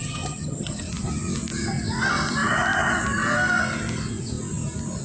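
Ayam Ketawa (Indonesian laughing chicken) rooster crowing once, about two and a half seconds in, for under two seconds.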